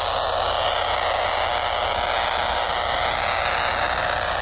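Steady hissing static from a handheld receiver's speaker in AM mode at 144 MHz, with a directional Yagi aimed at the pole. It is radio interference from arcing lightning arresters on a utility pole, a sign that the arresters are failing.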